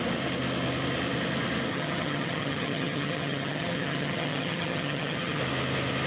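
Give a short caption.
A vehicle engine running at a steady speed.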